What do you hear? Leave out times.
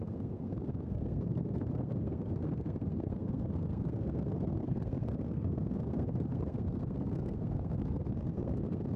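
Thunderstorm wind giving a steady low rumble.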